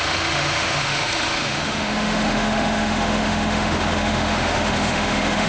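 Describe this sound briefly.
Engine of a Sellick SD-80 rough-terrain forklift running steadily as it carries a log.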